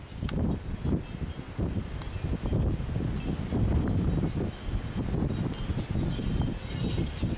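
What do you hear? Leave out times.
Gusty wind buffeting the camera's microphone: a low, uneven noise that rises and falls with the gusts.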